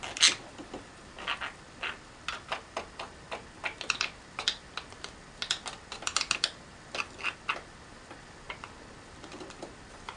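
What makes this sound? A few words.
budgie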